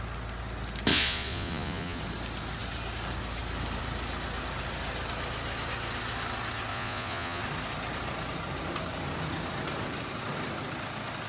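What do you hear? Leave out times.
Isuzu water tanker truck's diesel engine idling with a steady low hum.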